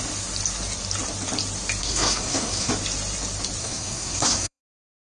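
Onion bhajiya deep-frying in hot oil in a steel kadhai: steady sizzling, with a few sharp clinks of the wire spider skimmer against the pan as the fritters are turned. The sound cuts off abruptly near the end.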